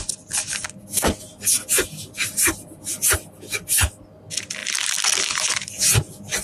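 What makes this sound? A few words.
card pack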